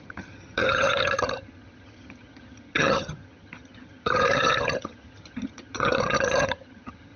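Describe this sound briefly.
A young woman burping repeatedly.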